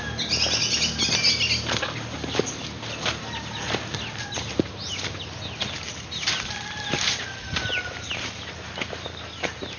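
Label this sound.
bird wings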